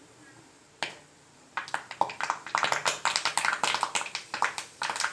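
Fresh drumstick (moringa) leaves crackling and spluttering in hot, freshly clarified ghee in an iron kadai. There is a single pop about half a second in, then dense crackling from about one and a half seconds in as the water in the leaves hits the hot fat.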